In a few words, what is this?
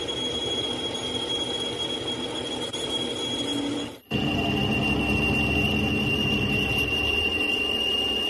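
lathe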